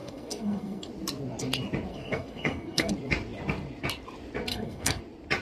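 Close-miked eating sounds: irregular wet clicks and smacks of chewing mouths, two or three a second.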